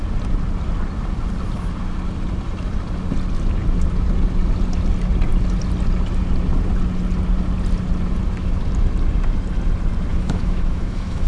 ferry jetty in Portland Harbour (UK) - ferry jetty in Portland Harbour